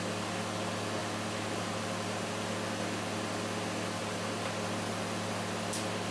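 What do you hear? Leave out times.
TIG welding arc from a Miller Dynasty 200 running finishing beads at lower amperage along the edges of a repair weld on a steel front axle knuckle.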